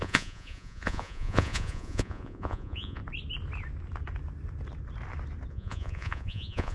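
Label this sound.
footsteps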